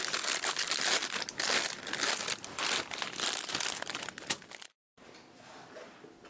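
Plastic Buldak instant-noodle packet crinkling loudly as hands handle and tear it open, continuing for about five seconds and then cutting off suddenly. After that only a faint, steady room tone remains.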